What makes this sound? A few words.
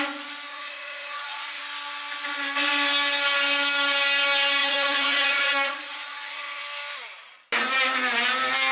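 drill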